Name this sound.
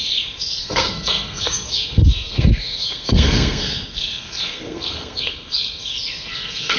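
birds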